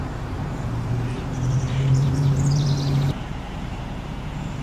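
Steady low traffic rumble, with a deeper hum that swells in the middle and cuts off suddenly about three seconds in. Faint high bird chirps sound over it in the middle.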